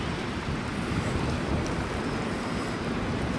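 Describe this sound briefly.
Steady rumble of a fast motor vessel speeding past, its engines and bow wash mixed with wind buffeting the microphone.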